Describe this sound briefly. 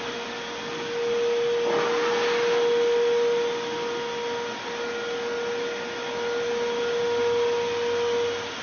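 Small handheld electric vacuum-blower running steadily, blowing sawdust off a workbench top: a high, even motor whine over a rush of air.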